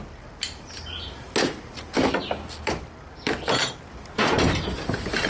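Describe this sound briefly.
Pieces of scrap metal clanking and clinking as they are handled and tossed about in a pickup truck bed: a dozen or so sharp, irregular knocks.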